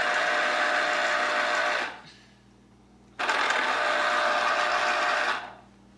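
Electric citrus juicer's motor running as a lemon half is pressed onto its spinning reamer. It spins down about two seconds in, starts again abruptly a second or so later, and spins down again near the end.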